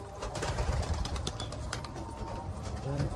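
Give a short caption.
Domestic pigeons cooing, with a few short clicks scattered through.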